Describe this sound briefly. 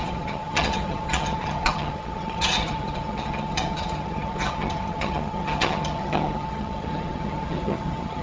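Metal hanging chain and hook of a fluorescent shop-light fixture clinking and rattling in irregular clicks as the light is lowered toward the seedlings, over a steady hum.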